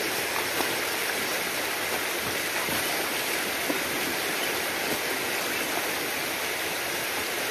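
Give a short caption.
Shallow, stony river flowing, a steady rushing of water.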